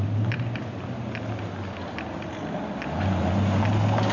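Car engines running at low revs in street traffic. From about three seconds in, a louder engine and exhaust take over as a Chevrolet Camaro drives past, and they grow louder near the end.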